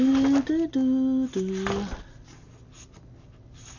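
A woman humming a short tune of four held notes, the last one lower, lasting about two seconds. Faint paper handling follows as planner pages are turned.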